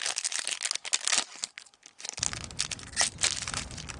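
Foil wrapper of a Pokémon trading card booster pack being torn open and crinkled by hand, in a quick run of crackling rips, as the cards are pulled out.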